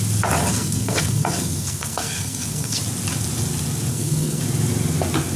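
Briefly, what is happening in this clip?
Wooden spatula stirring onions, dried red chillies and spices in a frying pan, over a steady sizzle of hot oil.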